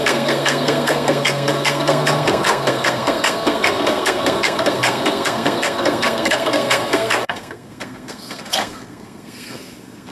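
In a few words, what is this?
sewing machine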